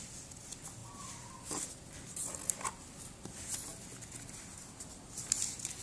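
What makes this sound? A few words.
chicken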